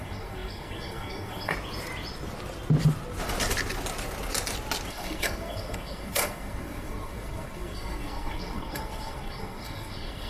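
Small bird chirping in quick, even series of about four notes a second, in two runs. A single thump comes about two and a half seconds in, followed by a few sharp clicks and a brief scrape over the next few seconds.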